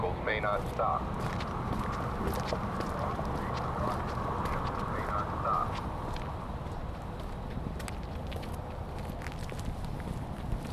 Muhlenberg College Hillel, West Chew Street, Allentown, PA, USA - Walking through snow on Chew Street
A peaceful walk through the snow late at night. The streets are quiet and the only sound to be heard is the crunching of the snow and the automated crossing guard warning pedestrians of the traffic.